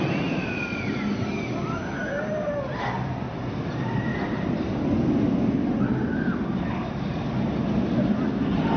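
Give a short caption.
Big Dipper steel roller coaster train running along its track: a steady rumble.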